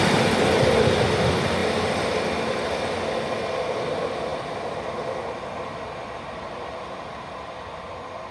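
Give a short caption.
Northern Class 155 diesel multiple unit running through the station without stopping.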